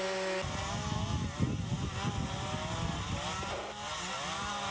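Gasoline chainsaw engines running and revving at shifting speeds while cutting brush. Under a second in the sound changes abruptly, and a heavy low rumble joins the rising and falling engine whine.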